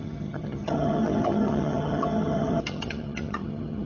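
Countertop blender motor running for about two seconds, blending a jar of milk; it starts and stops abruptly. A few light clicks and knocks follow as the jar and cups are handled.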